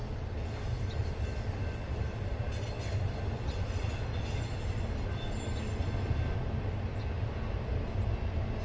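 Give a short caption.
Intermodal freight train rolling by on the BNSF main line.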